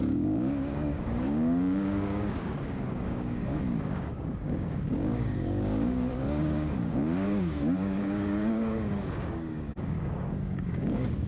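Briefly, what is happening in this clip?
Motocross bike engine revving up and down over and over as the rider throttles on and off around the track.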